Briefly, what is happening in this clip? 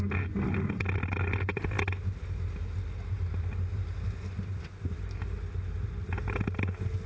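Jeep Cherokee XJ crawling off-road, heard from a camera mounted underneath: a steady low engine and drivetrain drone, with frequent knocks, clatter and crunching as the tyres roll over leaves and sticks.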